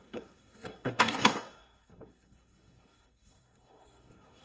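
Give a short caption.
Knocks and rustling of a toddler climbing from a high chair onto a sofa arm.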